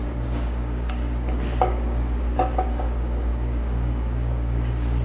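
Two sharp metal clinks with a short ring, about two seconds in and again just under a second later, as a cast Jacobs engine brake housing is set down onto the rocker assembly of a Caterpillar 3406B cylinder head, over a steady low hum.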